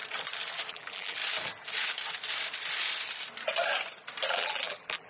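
Thin plastic film crinkling and rustling as it is wrapped around a takeout plastic cup with a dome lid, in quick irregular bursts that stop shortly before the end.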